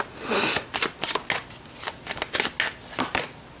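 Tarot cards being shuffled and handled by hand: a run of quick, irregular papery clicks and flicks, with a short soft rustle about half a second in.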